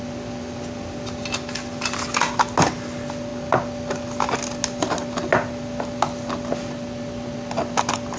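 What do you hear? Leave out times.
Compact cassettes and their clear plastic cases clicking and clacking as they are handled and opened: irregular sharp plastic clicks, some in quick clusters.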